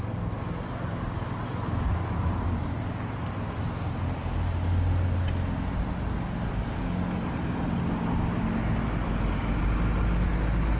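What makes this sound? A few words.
ambient noise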